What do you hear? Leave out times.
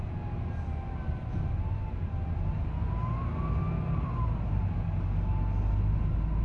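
Volvo B9TL double-decker bus heard from inside the passenger saloon while driving: its diesel engine gives a deep steady drone. Over it, whines from the Voith automatic gearbox and driveline rise and fall in pitch several times as the bus gathers speed and changes gear.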